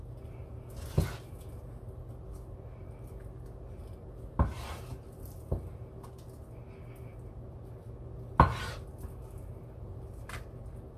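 Wooden spatula scraping and knocking against a metal pan while scooping out thick, sticky cooked halaya: about five sharp knocks a second or more apart, the loudest about three-quarters of the way through, over a steady low hum.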